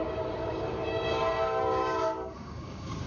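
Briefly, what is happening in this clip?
Norfolk Southern diesel locomotive's air horn sounding for the grade crossing.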